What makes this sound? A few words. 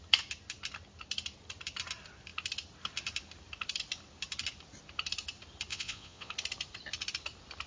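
hand winch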